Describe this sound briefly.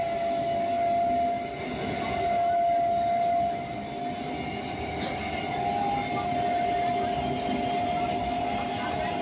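Suburban electric train running at speed, heard from its open doorway: wheel and rail noise under a steady high whine.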